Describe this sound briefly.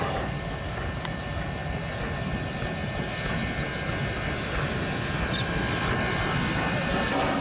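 Queensland Rail C17-class steam locomotive C17 974 with its train of carriages approaching under steam and drawing alongside, its rumble and rail clatter growing steadily louder. A thin, steady high whine runs underneath and grows brighter as the train nears.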